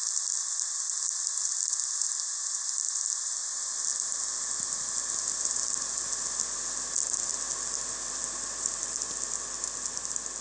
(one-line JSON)
{"title": "Vyžuonos, Lithuania, listening VLF", "date": "2020-03-15 16:20:00", "description": "Very Low Frequency or Atmospheric Radio receiving", "latitude": "55.60", "longitude": "25.49", "altitude": "100", "timezone": "Europe/Vilnius"}